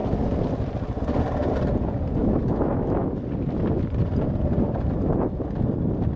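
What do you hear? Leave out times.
Wind buffeting the camera's microphone over the running of a Kawasaki KLR650's single-cylinder engine as the bike rolls over loose rock, with scattered short knocks.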